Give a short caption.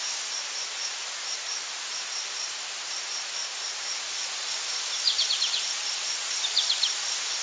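Insects chirping.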